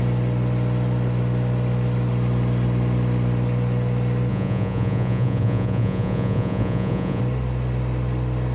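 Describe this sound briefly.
Baumalight TRL620D mini skid steer's engine running steadily under hydraulic load while lifting a full tote of green firewood on the forks to full height.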